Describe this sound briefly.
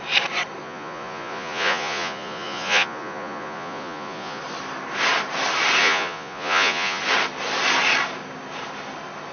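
Handling noise.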